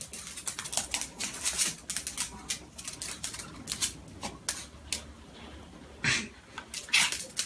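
A dog and a cat scuffling on a tiled floor: quick, irregular clicks of claws and bodies on the tiles, with two louder sounds about six and seven seconds in.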